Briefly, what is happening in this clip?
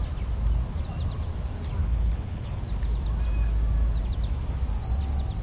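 Morning birdsong ambience.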